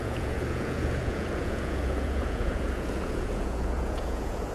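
Steady rush of creek water running over a riffle, with a low rumble underneath.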